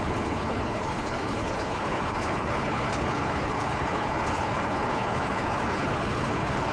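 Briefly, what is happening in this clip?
Hino AK front-engined diesel bus driving on the road, a steady mix of engine and road noise with a faint whine that shifts in pitch a few times.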